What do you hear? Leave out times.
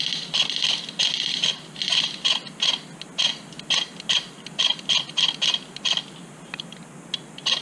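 Airsoft BB gun firing at close range.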